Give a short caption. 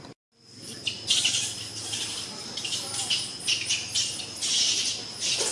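Insects calling.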